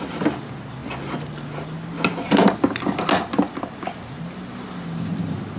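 Small hard objects being handled: a few light ticks, then a quick cluster of sharp clicks and knocks about two to three seconds in, with the loudest two close together.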